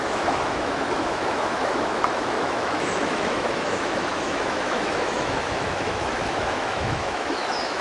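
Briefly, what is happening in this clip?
Creek water flowing steadily: an even, unbroken rush of running water.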